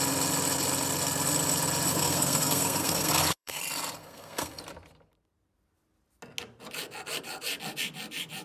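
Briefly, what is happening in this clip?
Bench drill press running, its twist bit cutting into an aluminium angle bracket and getting louder as it bites.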